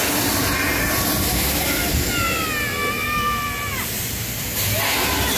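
A person's long, high scream, falling slightly in pitch before it breaks off, over steady background noise.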